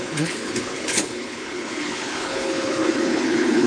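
Steady machine hum that grows louder toward the end. About half a second to a second and a quarter in come three light metallic clicks as the stainless steel tissue-processing baskets are handled.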